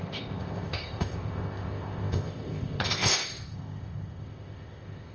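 Tyre-changer machine at work: a steady low hum with several sharp metallic clinks as the tyre and steel rim are handled on the turntable. About three seconds in comes a short, loud hiss of air from the machine's pneumatics, and after it the hum is quieter.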